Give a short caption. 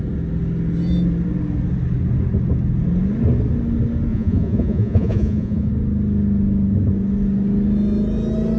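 Dodge Hellcat's supercharged V8 pulling through the gears, its note rising and dropping back with each shift.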